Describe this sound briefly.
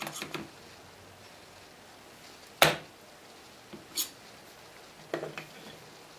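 Scattered clicks and knocks of an aluminium dowelling jig and its metal parts being handled, set down and slid on a wooden board and workbench.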